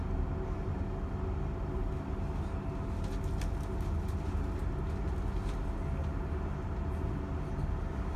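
Steady low rumble of a Belgian NMBS passenger train running at speed, heard from inside the carriage, with a faint steady hum over it and a few light clicks near the middle.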